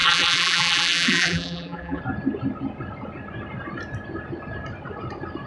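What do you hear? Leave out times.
Compressed air venting from a standing diesel locomotive's air brake system.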